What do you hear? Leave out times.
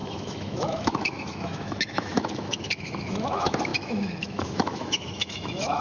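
Tennis rally on a hard court: sharp, irregular pops of the ball coming off the rackets and bouncing on the court, over the murmur of a stadium crowd.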